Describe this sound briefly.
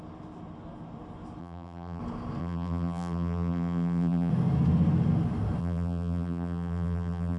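Upright DAF diesel engine of a Solaris Urbino 18 III articulated bus, with its Voith automatic gearbox, running under load as the bus pulls away.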